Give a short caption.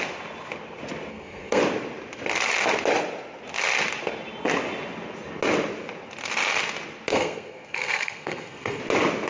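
Fireworks going off.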